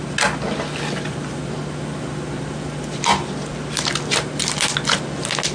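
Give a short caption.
Clear slime with eyeshadow mixed in being squished and stretched by hand, giving sharp, irregular wet clicks and pops in clusters with short pauses.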